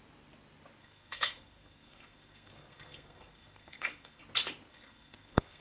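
Close-miked eating sounds of pounded yam with slimy ogbono soup eaten by hand: a few short, wet mouth smacks and slurps a second or more apart over a low steady hum. One sharp click about five and a half seconds in.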